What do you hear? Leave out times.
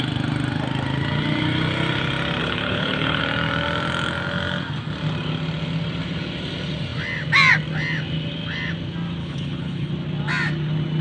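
Steady low hum of a running motor vehicle engine.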